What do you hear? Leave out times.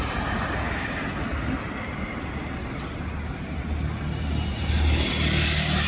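Road traffic: a steady low rumble of passing vehicles.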